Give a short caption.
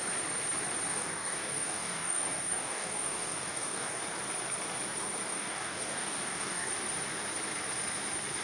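Search-and-rescue helicopter hovering close by: steady, loud rotor and turbine noise with a high steady whine running through it.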